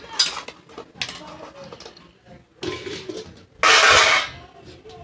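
Hands rubbing masala into fish pieces in a steel bowl: short scrapes and knocks against the steel, then one louder rushing scrape lasting about half a second, about three and a half seconds in.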